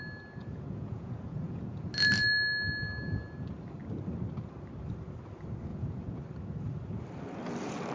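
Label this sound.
bicycle bell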